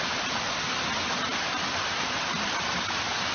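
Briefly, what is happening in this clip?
Mountain stream rushing over boulders.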